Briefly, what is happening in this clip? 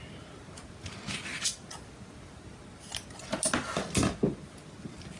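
Red-line double-sided tape being pulled off its roll in short rasps.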